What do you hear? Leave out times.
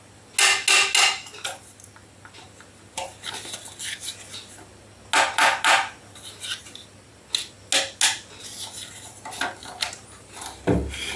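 Yigong YG258-E toy remote-control dump truck handled by hand, its dump bed and parts clicking and clattering in short bursts of a few sharp ticks with quiet gaps between.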